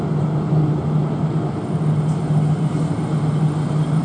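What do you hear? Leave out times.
Chōshi Electric Railway electric train running with a steady low hum that slowly fades as it pulls away.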